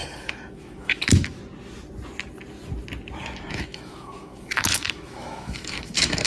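Fossils and rocks being moved and set down, knocking and clicking against each other in a few sharp strikes. The loudest comes about a second in, with small clusters of clicks later.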